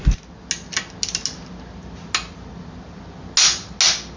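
Torque wrench on the connecting-rod cap bolts of a Ford Coyote 5.0 V8: a few faint ticks, then two sharp clicks about half a second apart near the end as the wrench reaches its set torque.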